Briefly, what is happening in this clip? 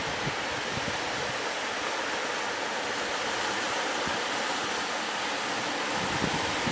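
Steady rush of sea surf and wind, with the wind buffeting the microphone in a few short low thumps.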